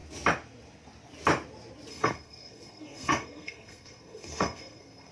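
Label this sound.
knife chopping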